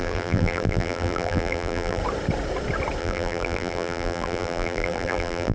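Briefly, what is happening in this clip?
Flowing water of a shallow stream heard underwater: a steady low rush broken by irregular, scattered thumps and pops.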